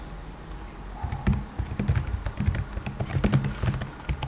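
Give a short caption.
Typing on a computer keyboard: irregular keystrokes.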